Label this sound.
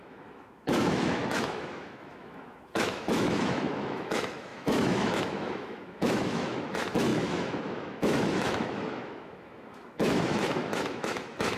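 fireworks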